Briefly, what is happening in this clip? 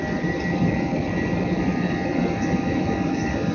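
Jet airliner's turbofan engines heard from inside the cabin during the climb after takeoff.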